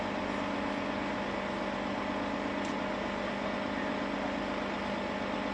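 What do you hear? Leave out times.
Metrobus city bus idling at a stop, a steady, unchanging hum.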